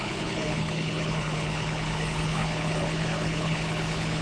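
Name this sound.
truck engine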